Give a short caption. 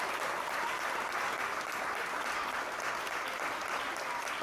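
Applause from a crowd, with the children of the choir clapping too.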